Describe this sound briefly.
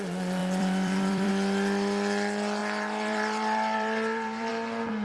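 Skoda 130 rally car's rear-mounted four-cylinder engine revving hard as it drives through a bend.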